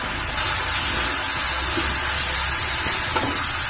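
Green chillies and mint leaves frying in hot oil in a non-stick kadai, sizzling steadily while a spatula stirs them.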